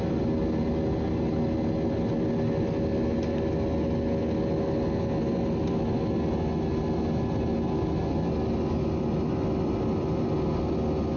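Cabin noise inside an Airbus A320-200 climbing after takeoff: its wing-mounted turbofan engines and the rushing airflow, heard from a window seat beside the engine as a loud, steady rush with a constant low hum of several tones.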